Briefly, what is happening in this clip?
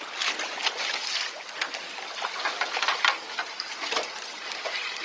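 Water lapping and splashing against the hull of a small fishing boat, with scattered light clicks and knocks throughout.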